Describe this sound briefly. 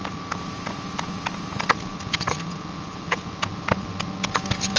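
Battery spot welder's handheld copper probes snapping as they weld nickel-plated steel strip onto 21700 lithium-ion cells, a sharp click at each weld, irregularly spaced.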